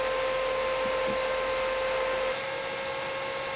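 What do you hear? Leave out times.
Ninja Foodi multicooker running in steam-bake mode: its convection fan gives a steady whine over a hiss of air and steam.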